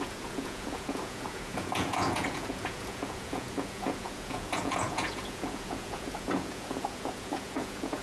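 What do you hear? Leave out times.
Guinea pigs rustling through hay and wood-shaving bedding as they feed: a continuous patter of small crackles and rustles, with a few louder crunches scattered through.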